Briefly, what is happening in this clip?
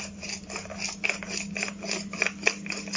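Wooden pepper mill twisted by hand, grinding black peppercorns: a continuous run of small crunching clicks.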